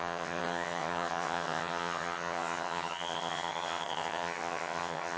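Large audience laughing and applauding in a theatre, a steady wash of claps and voices.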